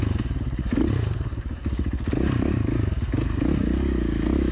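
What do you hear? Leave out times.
2019 KTM 450 XC dirt bike's single-cylinder four-stroke engine under way on a dirt trail, revving up and down as the rider works the throttle, close to the microphone. Clatter and knocks from the bike over rough ground come through now and then.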